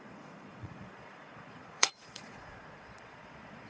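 A single shot from a sub-12 ft-lb air rifle about two seconds in: one sharp crack, followed by a fainter knock about a third of a second later.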